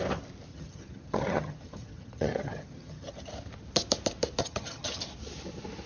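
Hands and a plastic cup pressing and scooping into a tub of fine dry powder: three soft swishes, then a quick run of crisp crackles about three and a half seconds in.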